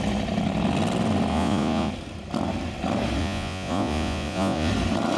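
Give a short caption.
V8 engine of a Shelby GT500 'Eleanor'-style Mustang revving hard while its rear tyres squeal through burnout donuts.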